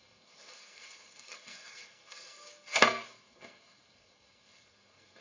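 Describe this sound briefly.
Plastic wrap rustling and crinkling under a slab of cut nougat as it is handled, in two spells.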